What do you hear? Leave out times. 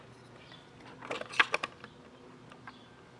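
Scattered sharp plastic clicks and knocks as a replacement backup camera is pressed into its mounting and its retaining clips snap into place.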